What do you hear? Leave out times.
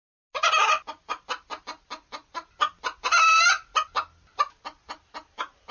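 Domestic hen cackling.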